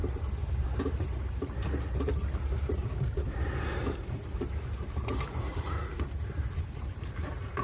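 Scattered light clicks and taps from hands working at an outdoor lantern light fixture to take out a bulb, over a steady low rumble.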